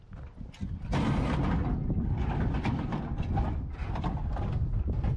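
Steel bed-frame tubes crashing into a steel dump trailer, with a loud clang about a second in, then continued clattering and rattling of metal against metal.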